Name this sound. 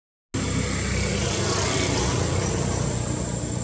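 vehicle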